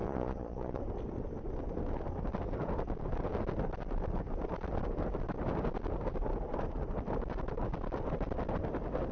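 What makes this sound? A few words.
wind noise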